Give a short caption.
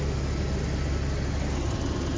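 Airbus H125 (AS350 B3 Écureuil) helicopter in flight, heard from inside the cabin: a loud, steady drone from the main rotor and the Arriel 2B turbine, with a deep low hum and a constant rushing noise over it.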